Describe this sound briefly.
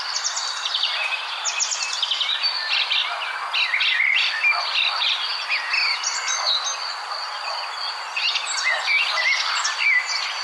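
Birds chirping and singing in quick, varied calls over a steady high insect trill.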